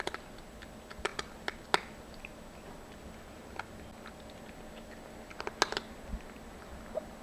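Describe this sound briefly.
A cat crunching dry kibble from a bowl.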